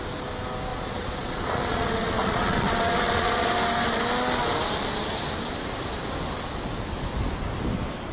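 Hubsan H502E quadcopter's small electric motors whining as it flies past, swelling over a couple of seconds and then fading, over a steady hiss.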